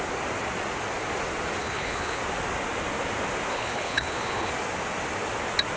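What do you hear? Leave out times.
A waterfall rushing steadily, its falling water giving an even, unbroken noise.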